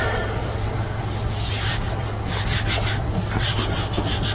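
Parchment paper being rubbed down onto a Gelli gel printing plate to lift a ghost print: faint, irregular brushing strokes, about one or two a second.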